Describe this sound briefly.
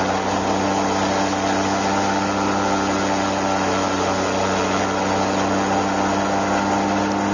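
Massey Ferguson tractor engine running steadily, driving a forage chopper that is being fed napier grass.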